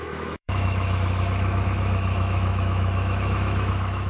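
Nissan 240SX's 2.4-litre four-cylinder engine idling steadily, heard from under the car at the exhaust, after a momentary gap under a second in. The catalytic converter and exhaust have been gutted after the converter broke up and clogged it, and the exhaust doesn't seem to be leaking.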